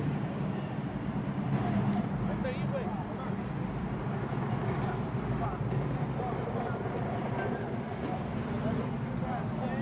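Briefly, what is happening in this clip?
Car engines running.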